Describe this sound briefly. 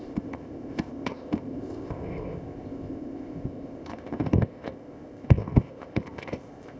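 2010 Ford Taurus Limited's 3.5-litre DOHC V6 idling at a standstill, picked up by a camera mic mounted on the hood.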